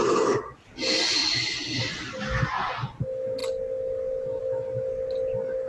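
A person drawing breath hard through the mouth, twice: a short breath, then a longer one that tails off. This is the breathing-in after tasting wine that is used to feel the burn of its alcohol. A faint steady tone hums underneath.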